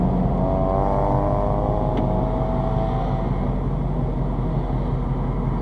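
Car engine running and accelerating, heard inside the cabin: a steady low hum with an engine note that rises slowly in pitch for a few seconds, then settles into road and engine noise.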